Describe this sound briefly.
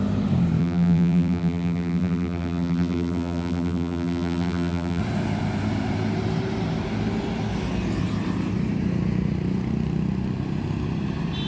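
Road traffic with heavy trucks and motorcycles passing, a steady engine rumble throughout.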